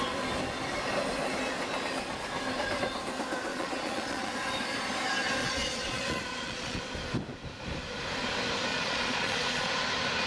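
Freight cars carrying intermodal trailers rolling past on steel wheels: a continuous rumbling clatter over the rails with several steady squealing tones from the wheels. The sound dips briefly about seven and a half seconds in, then the rolling and squeal carry on.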